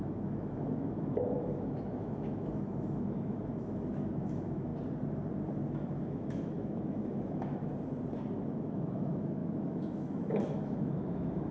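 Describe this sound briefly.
Steady low room noise with a few faint, scattered clicks and knocks.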